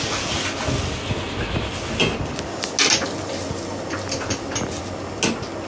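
Paper wraps around rolls rustling and crinkling as they are held, peeled back and bitten into, with scattered small clicks and one sharper crackle about three seconds in.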